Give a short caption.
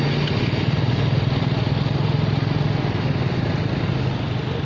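Road traffic with motorcycles passing, a steady low engine drone.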